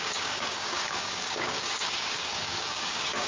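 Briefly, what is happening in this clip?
Chicken pieces with onions and green chillies sizzling steadily in a nonstick pan.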